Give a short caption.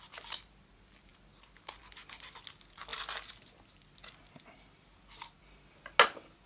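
Knife cutting and hands pulling apart raw chicken at the wing joint: soft wet tearing and scattered small clicks.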